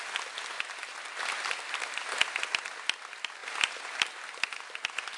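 A crowd applauding: many hands clapping in a dense patter, with sharper single claps standing out close by.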